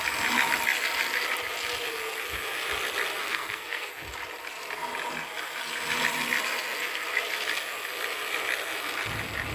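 Battery-powered plastic toy train running around a plastic track, its small motor and gears giving a steady rapid clicking rattle. A low rumble joins in near the end.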